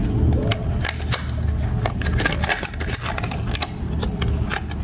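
Clear plastic blister pack crackling and clicking as it is handled and pried open: a quick, irregular run of sharp crinkles.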